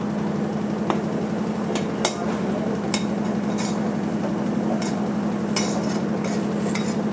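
A steel ladle stirs onions and turmeric frying in a kadhai of hot mustard oil, scraping the pan and clinking against it every second or so. Under the ladle there is a soft frying sizzle and a steady low hum.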